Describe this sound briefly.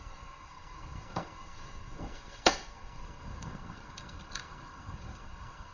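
Cookware and utensils clinking and knocking on a gas hob.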